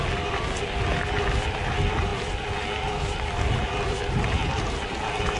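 Mountain bike being ridden over a dirt trail: low, uneven rumble of wind and tyres on the camera microphone, a steady mechanical whine from the drive, and scattered small clicks and rattles from the bike.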